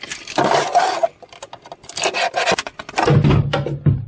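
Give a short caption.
Irregular knocks, bumps and scrapes of wood and tools being handled on a workbench.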